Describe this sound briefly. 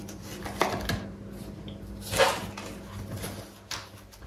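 Small plastic zip-lock bags of modelling clay rustling and crinkling as they are handled and packed into a cardboard box, in faint irregular bursts with light taps. A faint steady hum runs underneath.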